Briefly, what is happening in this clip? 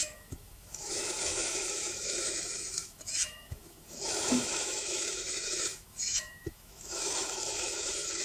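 Kitchen knife slicing down through a block of kinetic sand.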